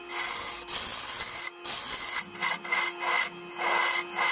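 Turning tool cutting the inside of a sapele bowl spinning on a wood lathe: a quick run of scraping cuts, about two a second, as shavings come off, over the steady hum of the lathe.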